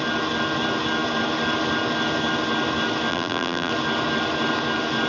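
Electric stand mixer running steadily, its balloon whisk beating eggs and sugar in a stainless steel bowl: a constant motor whine over an even whirr. The mixture is whipped to the foamy stage, nearly doubled in volume.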